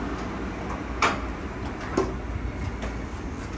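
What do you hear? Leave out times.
Car wash tunnel conveyor and equipment running with a steady rushing noise that eases slightly.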